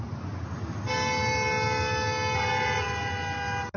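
Several car horns honking at once in a traffic jam, held together as one long discordant chord from about a second in until just before the end. The chord changes partway through as some horns shift or drop out, over the rumble of the stationary traffic.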